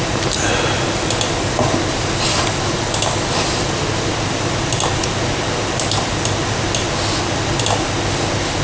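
Scattered clicks of a computer mouse, several in quick pairs, over a faint steady hiss.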